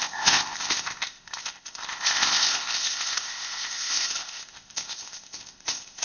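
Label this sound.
paper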